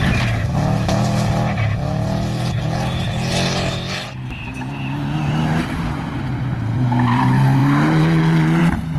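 Rally car engines revving hard as the cars are driven across a dirt and grass stage, the pitch climbing and dropping with throttle and gear changes, over the noise of tyres on loose dirt. The sound changes abruptly about halfway through and again near the end as the footage cuts between cars.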